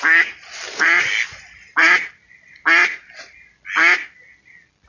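Live decoy duck quacking: a series of six loud quacks about a second apart, the first the loudest and the rest slightly weaker, the kind of calling that draws passing wild ducks in.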